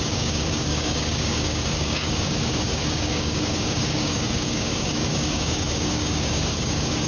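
Steady background hiss with a faint low hum, and one brief click about one and a half seconds in.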